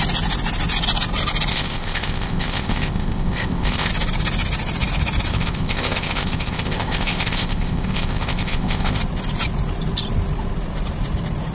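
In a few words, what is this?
sandpaper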